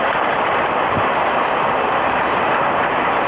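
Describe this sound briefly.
Queensland Railways narrow-gauge diesel-hauled passenger train passing close at speed: a steady rush of wheel and rail noise as the carriages roll by, with a few sharp clicks over rail joints.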